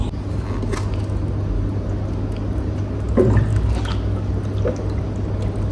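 Water running from the cold tap of a Premium top-load water cooler into a thin plastic cup, filling it. A steady low hum runs underneath.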